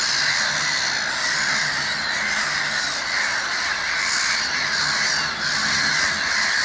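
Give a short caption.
Gull colony calling: many overlapping calls from a crowd of birds form a steady, unbroken chorus.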